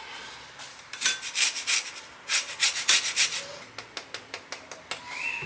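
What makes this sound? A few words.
grater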